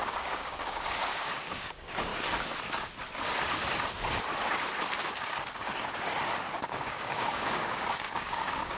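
Skis sliding and scraping over rough snow on a fast downhill run, a steady hiss that dips briefly a couple of times, with some low wind rumble on the microphone.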